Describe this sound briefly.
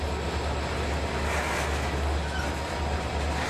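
Freight train's cars (covered hoppers, boxcars and tank cars) rolling past close by: a steady deep rumble with scattered wheel clicks over the rail joints.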